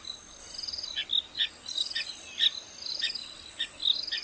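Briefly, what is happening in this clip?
Bush ambience: a dense, continuous chorus of insects chirping rapidly and high-pitched, with bird calls mixed in.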